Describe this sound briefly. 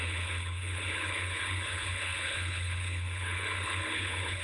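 Open-wheel race car's engine under hard acceleration, its pitch climbing and dropping back again and again as it shifts through the gears, over a steady low rumble.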